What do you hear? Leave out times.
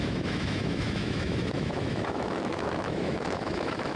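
Stormy sea surf breaking and washing up a sandy beach, mixed with strong wind buffeting the microphone in a loud, steady rush.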